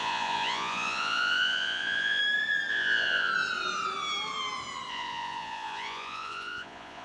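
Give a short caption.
Fire engine siren on wail.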